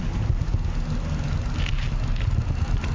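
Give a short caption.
Steady low rumble of a bicycle in motion on pavement: wind on the microphone and tyre noise.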